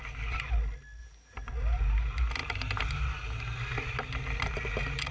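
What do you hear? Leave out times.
Traxxas Stampede 2WD RC monster truck driving on concrete, heard from a camera riding on the truck: a heavy rumble from the tyres and chassis, with the electric motor's whine rising and falling as the truck speeds up and slows, and many clicks and knocks from bumps.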